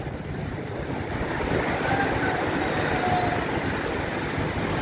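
Heavy rain falling steadily, an even hiss over a low rumble.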